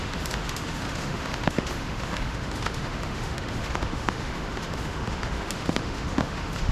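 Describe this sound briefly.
Rain falling on an umbrella held over the microphone.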